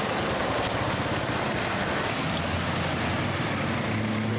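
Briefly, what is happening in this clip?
Street traffic noise: motor vehicle engines running and passing, under a steady hiss.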